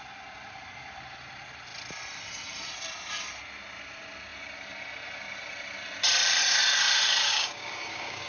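Bench-top circular saw running steadily while its blade cuts red bricks: a grinding cut about one and a half seconds in, then a louder grinding cut lasting about a second and a half near the end.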